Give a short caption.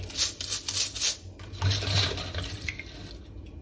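Small stiff-bristled brush scrubbing a blue swimmer crab's shell in a stainless steel bowl of water: rapid scratchy strokes with water splashing.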